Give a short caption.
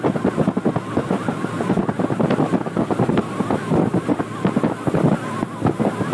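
A small motorboat under way: its motor runs steadily while wind buffets the microphone in rapid, irregular thumps.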